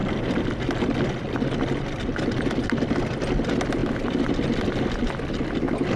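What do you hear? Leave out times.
A moving scooter's tyres rolling over rough asphalt, with wind rushing on the microphone and many small rattles and clicks from the bumpy surface.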